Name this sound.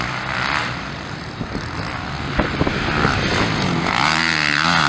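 dirt bike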